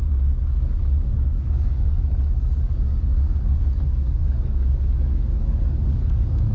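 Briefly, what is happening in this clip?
Steady low rumble of a car driving on a wet road, heard from inside the cabin.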